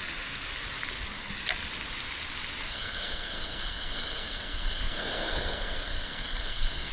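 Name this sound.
fishing reel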